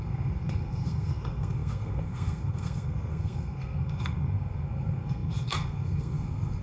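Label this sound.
gold pan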